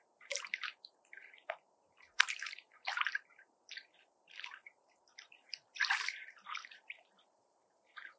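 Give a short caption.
Small lake waves lapping at the shore.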